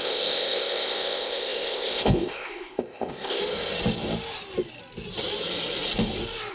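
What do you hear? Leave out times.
Handheld power drill drilling holes into a panel: three runs of the motor at full speed with a steady high whine, each winding down with a falling pitch when the trigger is let go.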